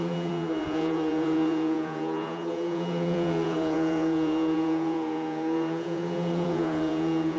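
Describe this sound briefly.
Eureka Maxima upright vacuum running on a rug with a steady high whine, its brush roll broken.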